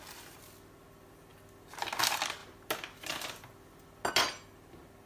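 Plastic bag of soft brown sugar rustling and crinkling in short bursts as it is handled and folded closed. A couple of sharp knocks follow a little after four seconds in as kitchen things are set down on the worktop.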